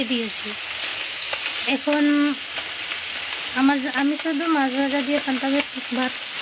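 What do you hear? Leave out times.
Food frying in hot oil in a pan.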